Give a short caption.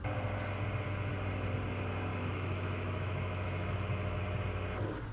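Metal lathe running with a steady motor hum while a drill bit in the tailstock chuck bores into a black plastic part held in the spindle chuck.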